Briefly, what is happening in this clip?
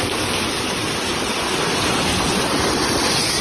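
Sea waves washing against a rocky shore, with wind on the microphone.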